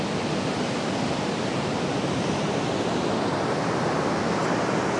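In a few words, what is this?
ocean surf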